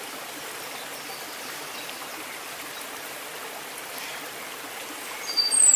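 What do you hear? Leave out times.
Birds chirping and trilling over the steady rush of a stream.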